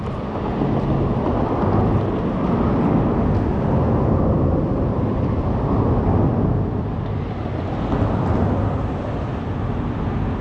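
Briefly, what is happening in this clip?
Road traffic on a concrete highway bridge: a steady low rumble that swells and fades as vehicles pass.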